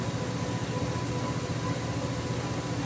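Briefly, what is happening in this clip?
Hitachi BeatWash 8 kg washing machine running: a steady motor hum over an even rushing noise, with a few faint held tones.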